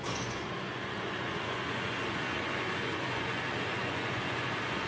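Wolfking C.250 UNI industrial meat grinder running empty: a steady electric-drive hum under a broad mechanical whirr as the hopper's feed screws turn. About a third of a second in, the sound gets louder and brighter, then holds steady.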